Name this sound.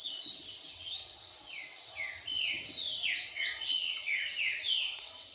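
seedeater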